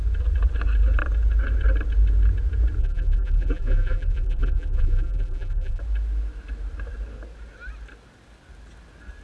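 Wind buffeting the microphone of a slowly rolling bicycle, with the rapid, even ticking of the coasting freewheel hub; the rumble dies down about six and a half seconds in.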